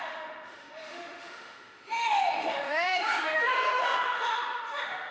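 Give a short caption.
People talking in a large hall, in short stretches.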